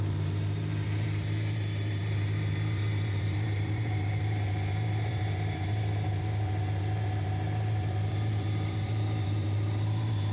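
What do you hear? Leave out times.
Ultralight airplane's engine and propeller running steadily at cruise, heard from inside the cockpit as an even, unchanging low drone.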